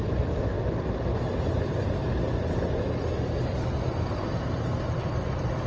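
Steady low hum of an idling vehicle engine at a gas pump while fuel is being pumped, with a light click near the end.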